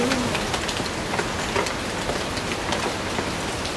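Rain falling in a rainforest: a steady patter with many separate drops ticking. A bird's low, steady call, already sounding as it begins, ends about half a second in.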